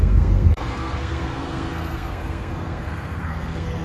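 A loud low rumble that cuts off abruptly under a second in, followed by the quieter steady hum of a car with a few faint steady engine tones.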